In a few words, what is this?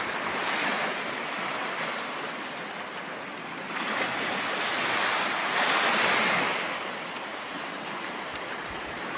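ocean waves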